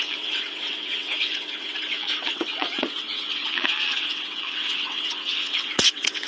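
Phone being handled close to the body: rubbing on the microphone over a steady hiss and low hum, with a couple of sharp knocks near the end.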